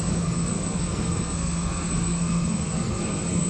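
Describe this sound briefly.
Onboard sound of an electric radio-control plane in flight: a steady propeller drone with a fainter higher motor whine over wind rush.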